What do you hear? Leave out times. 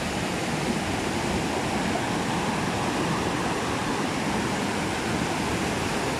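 Swollen, muddy river rushing fast over rocks and boulders: a steady rush of water.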